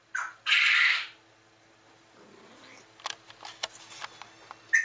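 Caged male quail calling loudly twice, each call a short pitched note running into a harsh rasping call, about half a second in and again near the end. Faint small clicks and rustles in between.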